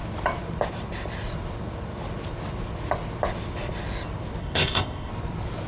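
Chef's knife slicing through a ball of fresh mozzarella, the blade tapping the wooden cutting board at the end of each cut: six short, sharp taps in three pairs, the loudest pair about four and a half seconds in.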